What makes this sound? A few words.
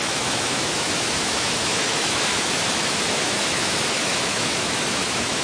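waterfall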